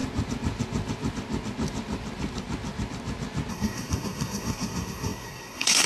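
Hobby knife blade scoring a thin brass tube as the tube is rolled under it on a wooden bench, making a fast run of small scraping clicks. About five and a half seconds in comes a single sharp metallic clink.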